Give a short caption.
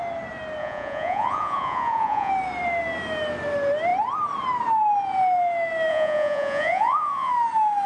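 Police Fiat Ducato van's siren on wail.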